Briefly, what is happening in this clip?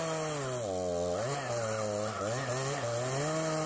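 Stihl MS 231 two-stroke chainsaw at full throttle, ripping a log lengthwise along the grain.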